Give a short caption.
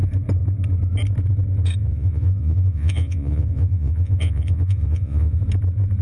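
Steady, heavy low rumble of a bicycle riding through city traffic, picked up by a seat-post-mounted action camera in its housing, with frequent small rattles and clicks as the bike goes over the pavement.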